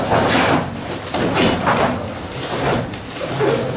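Taekwondo uniforms swishing and snapping as a group of performers punch and strike through a poomse in unison: a string of short swishes, spaced about half a second to a second apart.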